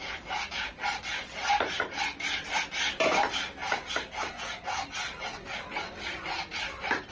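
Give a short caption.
A large knife cutting boneless sea-fish flesh into cubes on a wooden chopping block.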